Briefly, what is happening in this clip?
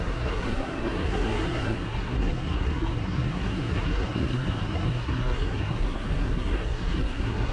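Wind rushing over a helmet-mounted camera's microphone on a motorcycle at road speed, with the motorcycle's engine running steadily underneath.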